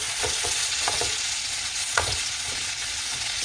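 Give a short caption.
Fried battered shrimp and garlic sizzling in hot oil in a frying pan, being stirred and turned with a slotted spatula. A steady sizzle runs throughout, with scattered clicks and scrapes of the spatula on the pan.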